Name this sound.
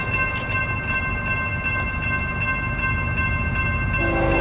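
train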